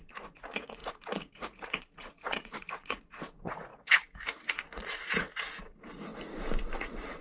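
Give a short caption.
A person chewing and crunching crispy fried food close to the microphones.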